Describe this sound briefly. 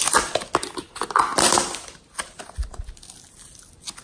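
Small plastic cases of glitter being opened and handled, and glitter and sequins shaken out onto a tray of slime, in a series of short crackly bursts.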